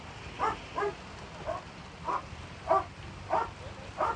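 A dog barking over and over in an even rhythm, about one bark every two-thirds of a second.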